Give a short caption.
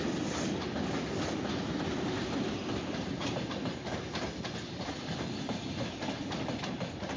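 Passenger train passing at speed behind a VL82M dual-system electric locomotive.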